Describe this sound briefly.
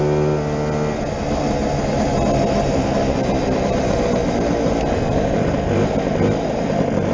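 Lambretta scooter's two-stroke single-cylinder engine, heard from on board.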